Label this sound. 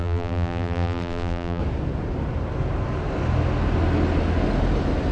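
traffic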